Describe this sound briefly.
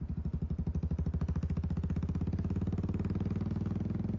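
Royal Enfield Classic 500's single-cylinder engine and exhaust heard from the rider's seat while under way.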